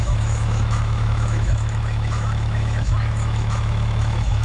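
Very loud, sustained low bass note from a car audio system of four 18-inch SMD subwoofers, heard outside the truck. The note breaks briefly about every second and a half, like a repeating bass beat.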